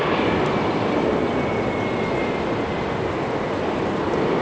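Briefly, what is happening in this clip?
Airbus A321neo's jet engines running as the airliner rolls out along the runway after landing, a steady rushing noise with a humming tone.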